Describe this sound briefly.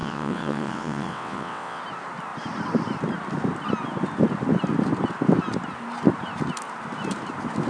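Birds calling over and over in short calls, against uneven outdoor background noise.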